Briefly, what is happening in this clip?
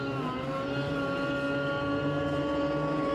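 Snowmobile engine running at high, steady revs.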